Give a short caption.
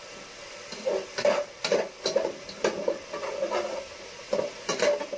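Minced garlic and onion sizzling in hot oil in a pot while a spatula stirs and scrapes against the pan, making irregular sharp scrapes and clicks over a steady frying hiss: the sauté (gisa) step, browning the aromatics.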